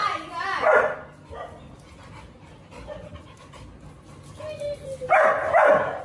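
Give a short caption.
Large dog barking repeatedly, in short runs of two to four barks with pauses between.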